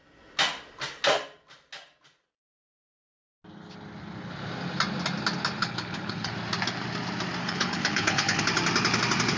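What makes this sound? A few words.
car engine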